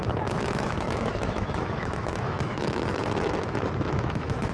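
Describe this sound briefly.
Aerial fireworks shells bursting in quick succession.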